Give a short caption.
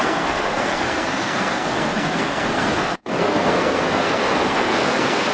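Small waves breaking and washing up a sandy beach, a steady hiss of surf, broken by a few brief dropouts.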